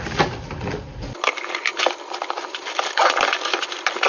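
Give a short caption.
Light rustling, tapping and clicking of small objects being handled, made up of several short spliced-together clips.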